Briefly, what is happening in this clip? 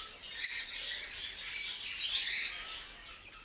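Many caged birds, lovebirds among them, chattering at once: a dense, unbroken stream of shrill chirps and squawks.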